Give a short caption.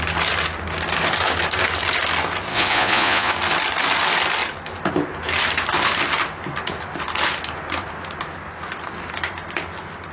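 Packaging unwrapped by hand: paper wrapping and a foil anti-static bag rustling and crinkling, with scattered sharp clicks and taps.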